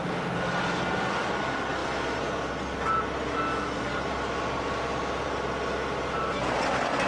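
Volvo ECR145EL hi-rail excavator's diesel engine running steadily while the machine swings its boom, with a high-pitched warning alarm beeping intermittently. A louder, rougher noise comes in near the end.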